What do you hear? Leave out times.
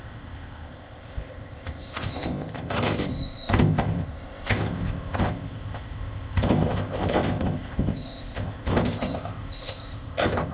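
Front-loader garbage truck collecting recycling carts: the diesel engine rises as it pulls up.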